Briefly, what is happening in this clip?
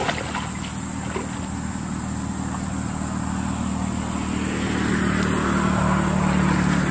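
Water sloshing and splashing as a person wades through a flooded rice paddy and presses a bamboo plunge basket into the water, with a few sharp splashes.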